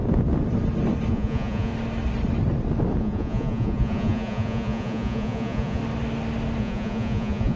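Wind buffeting the microphone over a low rumble, with a steady machinery hum held on one pitch from the ship's deck machinery.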